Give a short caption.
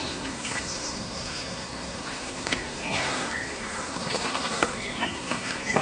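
Woodland ambience with small birds chirping at intervals, short arched calls and thin high notes scattered throughout. Between them come a few brief knocks and scrapes of a climber's shoes and hands on the rock.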